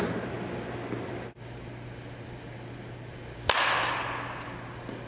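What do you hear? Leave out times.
Four batting-practice hits with a metal baseball bat, each a sharp crack that trails off in the room's echo, with a few lighter knocks after two of them. A steady low hum runs underneath.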